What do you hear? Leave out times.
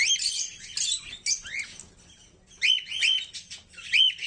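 Caged cockatiels chirping: short, downward-sliding calls in quick runs with brief pauses, and now and then a flutter of wings.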